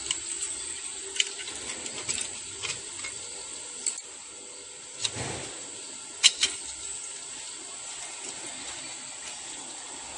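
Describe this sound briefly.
Thin stainless steel plate pieces clicking and tapping against each other and the metal chuck as they are handled, a dozen or so sharp clicks scattered over a steady hiss.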